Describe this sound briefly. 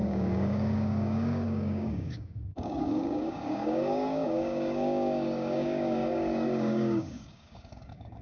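Drag-racing cars' engines held at high revs during burnouts, two in turn.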